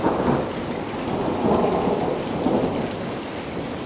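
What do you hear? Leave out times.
Steady rain falling on wet ground and puddles, a continuous hiss of drops.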